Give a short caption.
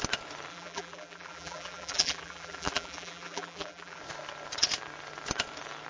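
Small motor-driven drawing machine with a wooden-stick linkage running: a faint steady motor hum under constant light clicking and rattling of the joints.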